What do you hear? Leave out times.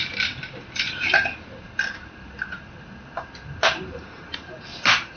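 Small plastic clicks and taps from handling the parts of a Lechuza self-watering planter.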